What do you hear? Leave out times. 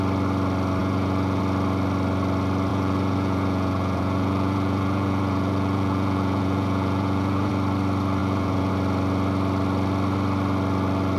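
Honda engine on a walk-behind lawn mower, running steadily at a constant speed.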